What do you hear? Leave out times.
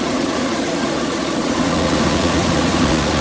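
A machine running steadily, an engine-like hum.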